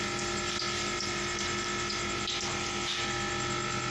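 Hot oil sizzling steadily around frying chicken, with a few sharp crackles and pops scattered through it, over a steady low hum.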